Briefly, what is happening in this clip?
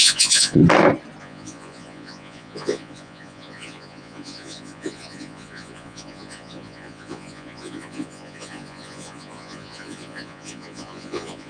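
Hands and a long tool working moss and plant offcuts into a small glass terrarium.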